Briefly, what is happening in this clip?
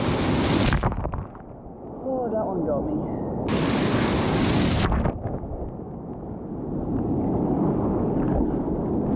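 Wind buffeting the microphone over the rush of surf as a kayak is paddled out through breaking waves.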